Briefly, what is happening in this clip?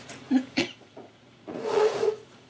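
Jigsaw puzzle pieces rustling and clicking as they are handled.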